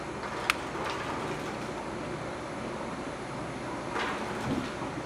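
A long-reach lighter clicks sharply twice near the start, held to a cast-iron multi-jet gas ring burner. About four seconds in the blue gas flames catch with a short rush and a low thump, over a steady hiss.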